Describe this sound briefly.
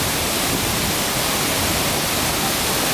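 Waterfall pouring over rock ledges into a pool: a loud, steady rush of water noise.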